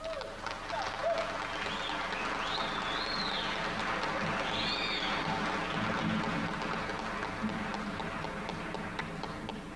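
Audience applauding, the clapping swelling around the middle and thinning toward the end, with a few high sliding whistles in the middle.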